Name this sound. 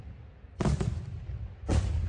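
fireworks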